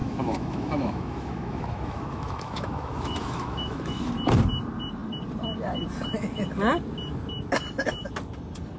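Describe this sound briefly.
Car cabin noise while driving.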